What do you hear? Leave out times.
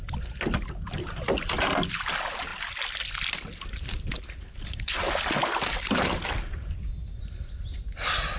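Water splashing and repeated knocks against a canoe's hull as a big fish thrashes at the boat's side while being fought with rod and landing net, over a steady rumble of wind on the microphone.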